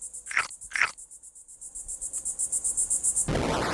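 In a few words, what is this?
crickets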